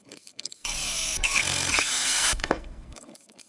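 Cordless screwdriver motor running for under two seconds with a steady high whine, backing out the housing screws of an impact wrench. A few light clicks come before it, and it tails off after.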